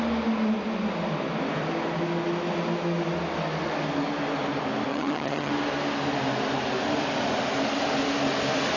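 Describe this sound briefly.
Case IH Super Farm pulling tractor's turbocharged diesel engine running hard under full load, pulling the weight sled down the dirt track.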